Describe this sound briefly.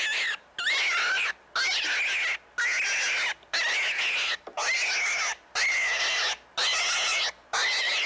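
A frog croaking in short pulses, grouped in quick pairs and triples.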